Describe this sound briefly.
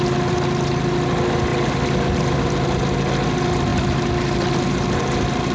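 Motor of a coaching launch running steadily: an even drone holding a few constant pitches, with no change in speed.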